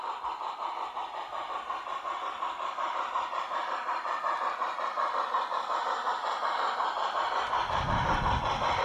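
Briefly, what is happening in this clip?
Garden-railway model of steam locomotive 99 222 running towards the microphone with its hopper wagons, its steam sound and wheels on the track growing steadily louder as it approaches.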